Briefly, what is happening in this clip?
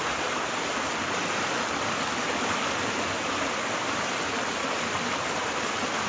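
A rocky creek rushing over boulders and small cascades: a steady, full hiss of moving water.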